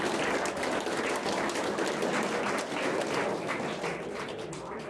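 An audience applauding, many hands clapping together, tapering off slightly near the end.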